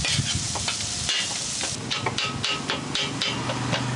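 Cleaver and metal tongs chopping meat on a hot steel flat-top griddle. At first the meat is sizzling, then from about halfway there are quick metallic clacks and scrapes of the blade against the griddle, several a second, with a slight ring.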